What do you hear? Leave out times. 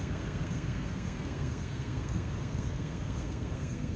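Steady low outdoor background rumble.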